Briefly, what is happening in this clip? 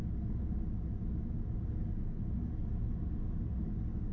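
A car driving on a highway, heard from inside the cabin: a steady low rumble of road and engine noise.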